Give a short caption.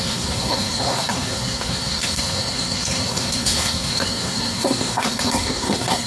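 Crickets chirring steadily.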